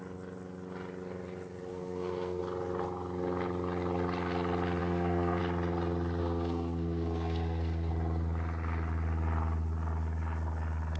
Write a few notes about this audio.
a small plane flying over the meadow. cricket chirping everywhere. some sounds of the city reach this place, inevitable traffic noise from a nearby street. dogs baying.